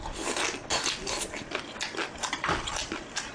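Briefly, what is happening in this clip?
Close-miked eating: many small wet clicks and smacks of chewing grilled pork belly and chewy noodles. Now and then chopsticks click against a bowl and the grill pan.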